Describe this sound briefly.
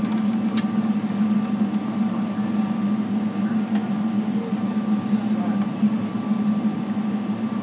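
Steady interior cabin drone of a Boeing 777-300ER taxiing after landing, its GE90 engines at idle: a low hum with two faint, steady higher whines.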